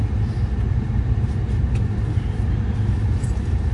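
Steady low rumble of wind buffeting the tent and the microphone, with a few faint clicks, like a fork on a plate.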